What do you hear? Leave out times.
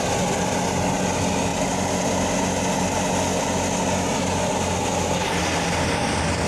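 Wheat thresher running steadily as straw is fed into it, a constant mechanical drone.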